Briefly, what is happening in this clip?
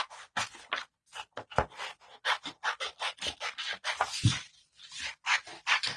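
Scissors snipping through paper around the edge of a cut-out circle: a quick run of short cuts with brief pauses, mixed with paper rustling as the sheet is turned.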